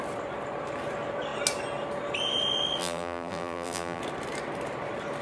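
A short, high, steady beep lasting about half a second, near the middle, over a faint steady hum and a few light clicks.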